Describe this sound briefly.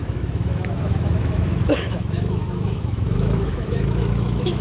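Wind rumbling on the microphone of a camera riding on a moving bicycle, over road traffic noise.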